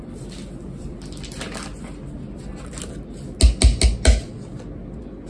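Wire potato masher working mashed potatoes in a stainless steel pot: faint soft squishing, then four quick heavy knocks of the masher against the pot about three and a half seconds in.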